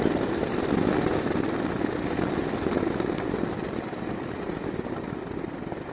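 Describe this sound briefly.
Wind rush and engine noise from a moving Suzuki Sixteen scooter.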